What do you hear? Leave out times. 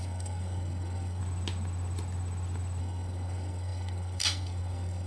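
Flip-up sights on a BT TM-15 paintball marker snapping into position: a few faint ticks.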